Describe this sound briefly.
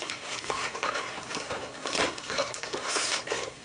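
Cardboard box being opened by hand, with scraping, rustling and sharp clicks and taps.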